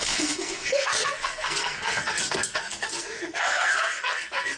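People laughing and chuckling in short, repeated bursts.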